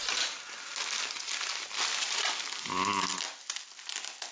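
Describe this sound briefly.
Plastic bubble wrap crinkling and rustling in irregular crackles as wrapped packs are handled and lifted out of a cardboard box.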